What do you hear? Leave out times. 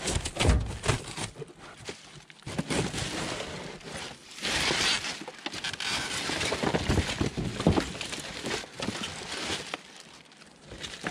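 Debris and scrap clattering and crunching as someone rummages through a dumpster, with many irregular knocks and scrapes.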